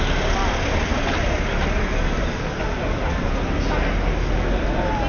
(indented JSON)
{
  "title": "Rue Philippe II, Uewerstad, Luxembourg - weekend ambience",
  "date": "2014-07-04 21:30:00",
  "description": "pedestrian area, Rue Philippe II, many teenagers are gathering here\n(Olympus LS5, Primo EM172)",
  "latitude": "49.61",
  "longitude": "6.13",
  "altitude": "303",
  "timezone": "Europe/Luxembourg"
}